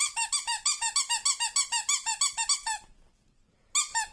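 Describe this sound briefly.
Ferret dooking.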